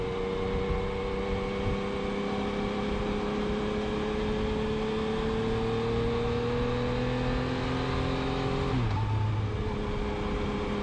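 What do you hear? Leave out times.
Motorcycle engine running under way with wind noise over the rider. The engine note holds steady.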